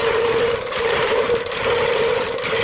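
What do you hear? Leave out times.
Electric wood lathe spinning a wooden blank while a hand-held turning tool cuts into it: a steady motor hum under a scraping cutting noise that swells and dips as the tool is pushed in and eased off.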